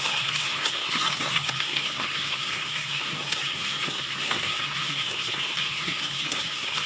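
Chicken wings deep-frying in hot oil in a wok: a faint, steady sizzle with scattered crackles and pops, over a low steady hum.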